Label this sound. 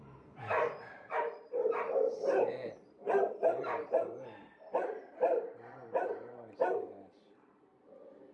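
dog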